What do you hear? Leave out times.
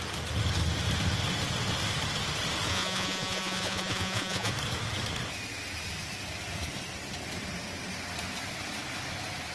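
HO-scale model trains running on a DC analog layout: the locomotive motors whir and the wheels roll along the track with a steady hiss.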